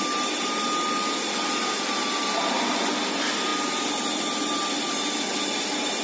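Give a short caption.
Robot arm's rotary polishing tool running steadily with a whine over a hiss, the whine dipping slightly in pitch now and then.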